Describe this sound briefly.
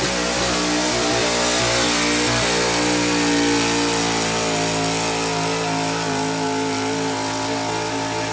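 Pickup truck's engine running flat out as it drags a weight-transfer sled in a truck pull.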